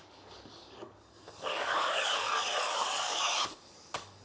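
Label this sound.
hand plane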